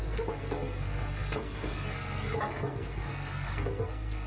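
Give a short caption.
Hitachi Zaxis 135US excavator's diesel engine running steadily under hydraulic working load, with irregular clatter and scraping from the machine and its load.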